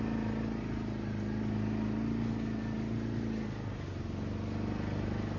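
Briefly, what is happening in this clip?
Side-by-side utility vehicle engine running steadily as it drives through snow, its drone rising and falling a little with the throttle.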